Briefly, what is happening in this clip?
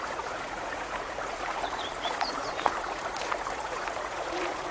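Rocky river rushing steadily over stones.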